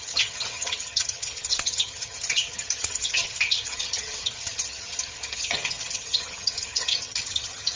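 Vegetable spring rolls deep-frying in hot refined oil: a steady sizzle full of quick crackles and pops.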